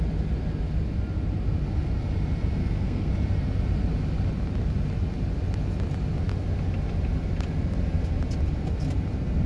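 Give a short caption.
Car driving on a winter road: a steady low rumble of engine and tyres.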